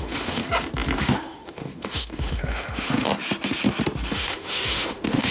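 Styrofoam packaging being handled and pried open: the foam shell rubs, creaks and scrapes, with irregular knocks and clicks as it is moved.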